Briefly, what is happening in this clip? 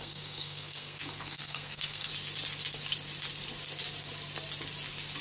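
Sliced onions sizzling in a little hot oil in a non-stick kadhai as they start to brown. A steady hiss runs under a light crackle of small pops.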